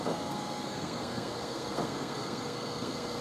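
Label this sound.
machinery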